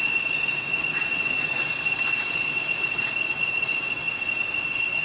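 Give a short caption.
Steady high-pitched insect drone, a continuous whine at two even pitches that does not change.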